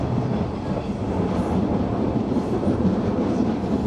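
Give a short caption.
Hanshin Railway electric train running on the rails, its wheels clattering over the rail joints.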